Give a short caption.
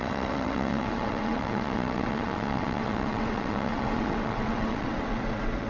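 The engine and hydraulic crane of a MAN Kat-based bridge-laying truck running steadily while lifting aluminium bridge segments.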